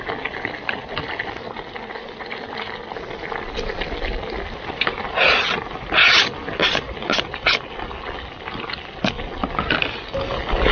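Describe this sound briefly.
Thick chilli sauce bubbling at a simmer in a Trangia pot over the meths burner, with light clicks and taps as ingredients drop into the pot.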